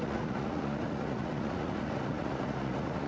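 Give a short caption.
Cabin noise of a Boeing 737 jet.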